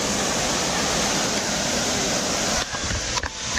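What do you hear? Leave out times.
Steady rush of falling water from a waterfall, with an uneven low rumble of wind or handling on the microphone.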